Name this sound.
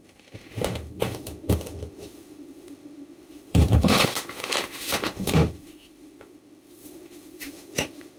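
cordless driver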